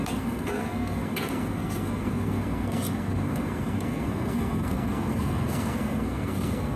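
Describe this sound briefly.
Cutlery clinking against plates and dishes now and then, over a steady background hum.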